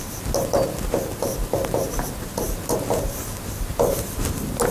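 Chalk writing on a green chalkboard: a faint run of short strokes and taps, several a second, as words are written out.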